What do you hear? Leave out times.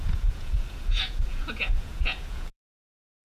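Low thumping rumble.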